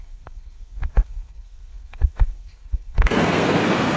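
A few irregular knocks and thumps over low wind rumble, then, about three seconds in, the steady rushing of a fast mountain river starts abruptly and is much louder.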